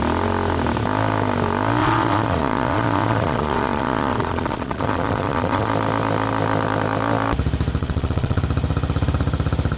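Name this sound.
motorcycle engine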